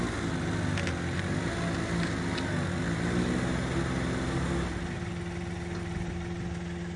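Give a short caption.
Loader's engine running steadily and driving a hydraulic concrete mixer as it churns a damp sand-and-cement mix, with scattered clicks from the drum.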